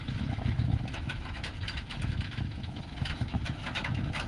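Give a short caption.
Thaco Forland logging truck's diesel engine idling steadily, with scattered light clicks over it.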